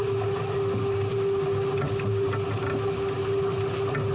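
A boat under way on the water: a steady hum holding one pitch, over a lower drone and a rushing of water and wind.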